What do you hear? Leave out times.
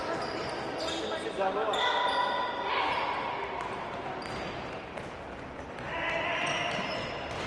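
A handball bouncing on a sports-hall floor amid shouting from players and spectators, all echoing in the large hall.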